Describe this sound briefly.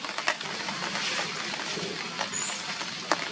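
Steady, faint crackling hiss of outdoor background noise.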